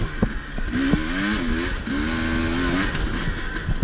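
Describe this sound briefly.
Enduro dirt bike engine working hard through a race test, its revs rising and falling over and over as the throttle is worked. Frequent knocks and clatter run through it.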